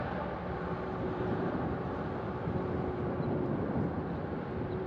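Distant jet airliner engines: a steady rumble and hiss as a Boeing 787-9 rolls out on the runway after landing, with a faint steady hum running through it.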